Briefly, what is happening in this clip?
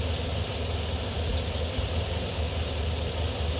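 Chevy Silverado 3500HD engine idling steadily, heard up close under the open hood.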